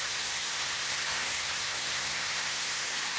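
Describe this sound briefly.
Slender waterfall's thin veil of water falling and splashing, a steady rushing hiss.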